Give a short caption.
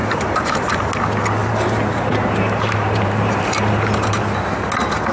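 Steady low hum with a few sharp knocks of a tennis ball on a hard court.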